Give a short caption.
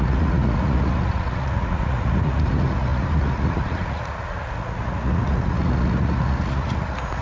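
Open-field ambience.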